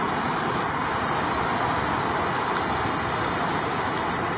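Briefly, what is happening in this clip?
Steady high-pitched insect drone over a constant background hiss, dipping briefly a couple of times.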